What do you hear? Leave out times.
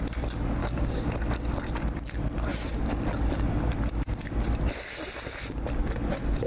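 Close-miked eating sounds: slurping jjajangmyeon noodles and chewing.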